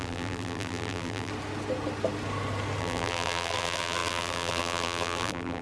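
Steady low hum of kitchen background, and a little past the middle a loud hissing rush for about two seconds, starting and stopping sharply, as tiny dumplings are tipped into the hot pot of chicken soup.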